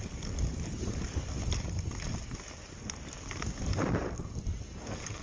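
Mountain bike descending a dirt trail at speed: wind buffeting the handlebar-mounted camera's microphone over the rolling rumble of the tyres, with frequent small rattles and knocks from the bike over bumps, and a louder rush about three and a half seconds in.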